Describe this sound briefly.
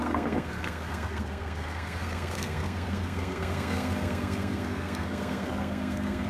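Outboard motors of small skiffs running on the water, a steady low drone.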